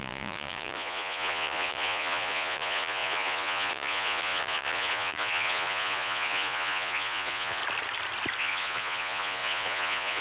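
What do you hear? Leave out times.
Heavy, steady rain pattering on a pond and the forest floor.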